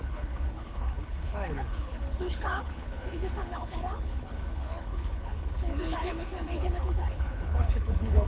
Wyspa Młyńska, Bydgoszcz, Poland - (837a BI) Soundwalk in the evening
A Sunday evening soundwalk through the island: some fountain sounds, teenagers partying etc...
Recorded with Sennheiser Ambeo binaural headset on an Iphone.
województwo kujawsko-pomorskie, Polska